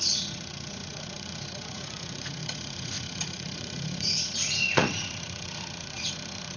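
Hands working at a washing machine's control-panel wiring: a few short rustles and three small clicks, with one brief falling whistle-like sweep a little over halfway through.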